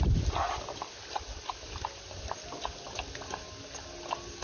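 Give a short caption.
A Siberian husky and an Alaskan malamute eating from bowls: wet lapping and chewing.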